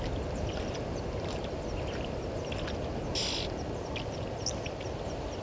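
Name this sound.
bird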